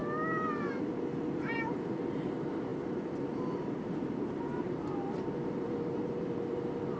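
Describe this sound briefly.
Steady cabin noise of an Airbus A320 on approach, a low rush of engines and airflow with a constant hum.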